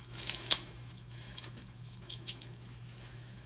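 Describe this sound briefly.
Handling noises from working at the taped end of a mailing tube: a few sharp scrapes and clicks.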